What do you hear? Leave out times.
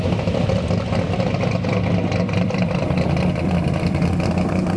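Mid-1950s Chevrolet pickup and first-generation Buick Riviera driving slowly past in a parade. Their engines run steadily with a low hum that grows stronger as the Riviera goes by.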